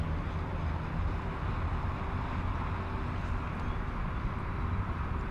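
Steady low rumble of distant city traffic, with a faint steady hum running through it.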